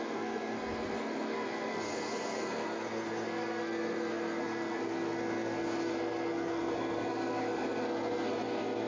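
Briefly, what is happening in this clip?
Simulated diesel engine sound from a 1/14 scale RC truck's sound module, a steady droning note through a small speaker that grows slowly louder as the truck comes closer. Under it, the general noise of a busy exhibition hall.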